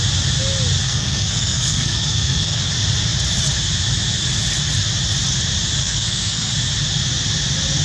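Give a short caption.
Steady outdoor ambience of insects droning in a constant high band over a low rumble, with a few faint short calls.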